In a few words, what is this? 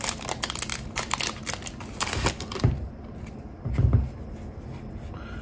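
foil wrapper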